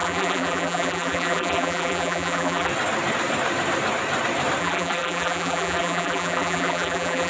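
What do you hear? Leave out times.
Large multi-cylinder marine diesel engine running steadily in a ship's engine room, loud and even throughout.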